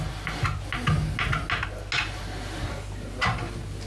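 Kitchen knife chopping soft mozzarella scraps on a wooden cutting board: a quick, irregular run of blade taps on the board for about two seconds, then one more knock a little after the middle.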